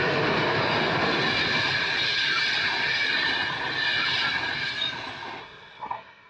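Intercidades passenger train hauled by a CP 5600-class electric locomotive passing close at speed: a loud rush of wheels and carriages on the rails that fades away over the last couple of seconds.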